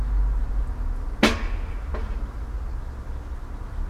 quarry, Marušići, Croatia - void voices - stony chambers of exploitation - reflector
few meters below reflector, winter